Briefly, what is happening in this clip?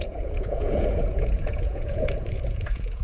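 Underwater sound picked up by a camera held in the sea: a steady low rumble of moving water with many scattered clicks and crackles, and a couple of brief swirling surges.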